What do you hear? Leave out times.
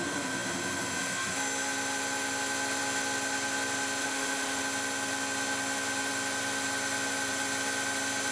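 Pro Light CNC mill cutting machinable wax: a steady motor whine.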